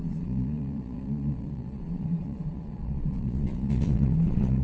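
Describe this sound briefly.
Inside a Pesa Fokstrot 71-414 tram running along the line.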